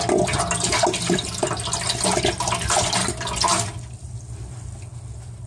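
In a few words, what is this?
pouring liquid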